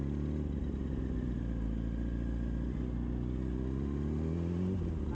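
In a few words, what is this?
motorcycle engine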